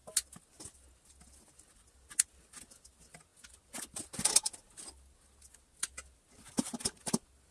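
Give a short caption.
Irregular sharp clicks and small taps from hand tools and small parts being handled.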